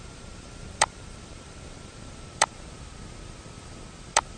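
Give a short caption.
Computer mouse clicking.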